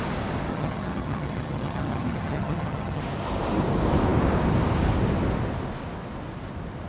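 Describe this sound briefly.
Surf on a sandy beach: waves breaking and washing up the sand.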